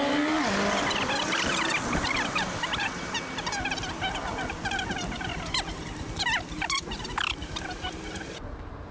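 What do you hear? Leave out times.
Busy outdoor street ambience while walking.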